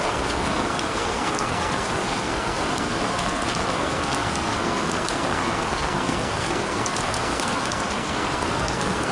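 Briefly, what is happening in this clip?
Recorded rain falling steadily: an even hiss with many small, sharp drop ticks scattered through it.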